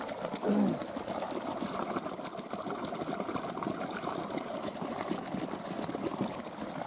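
Small forest stream pouring over a rock into a shallow pool, a steady splashing gush.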